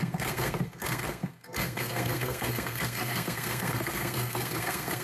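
Cuisinart food processor motor running with its blade chopping hard stale bread into crumbs, the pieces rattling against the plastic bowl. It pauses briefly just under one and a half seconds in, then runs steadily.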